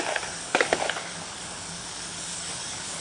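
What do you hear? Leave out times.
Small saddle-tank steam locomotive shunting wagons: a steady hiss of steam, broken by four irregular clusters of sharp clanks and bangs.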